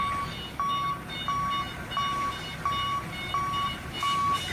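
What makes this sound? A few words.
forklift beeper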